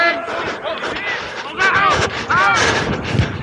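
Shouting voices of rugby players calling out across an open field, fainter than the close voice around it, over a steady outdoor background hiss.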